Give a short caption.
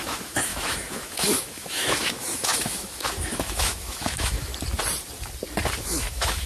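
Footsteps crunching on a sandy, gravelly trail at a walking pace, a string of short irregular scuffs and crunches.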